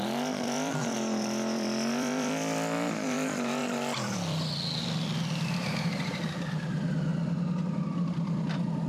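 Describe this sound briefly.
Stick-shift drag race car engine running hard at high revs, its pitch rising and dropping several times as it accelerates and shifts, with loud rushing noise and a high whistle over it.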